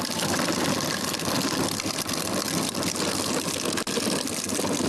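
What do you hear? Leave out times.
Hard plastic wheels of a child's ride-on push car rolling over a concrete sidewalk: a loud, steady rolling rumble with fine rattling.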